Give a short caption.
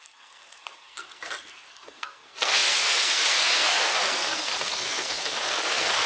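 Air plasma cutter cutting through steel plate.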